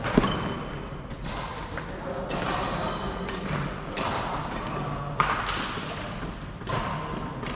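Badminton play in a large echoing sports hall: sharp racket strikes on the shuttlecock several times, shoes squeaking briefly on the wooden court, and voices from other courts throughout.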